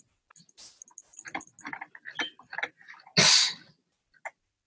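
Soft, irregular clicks and taps from a computer being worked while scrolling through pages, with one short rushing noise a little past the middle.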